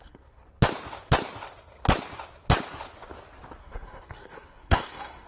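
Pistol shots fired at close range, five sharp cracks: two quick pairs about half a second apart in the first three seconds, then one more shot near the end.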